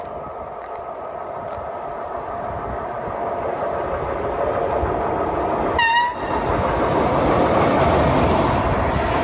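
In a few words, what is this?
train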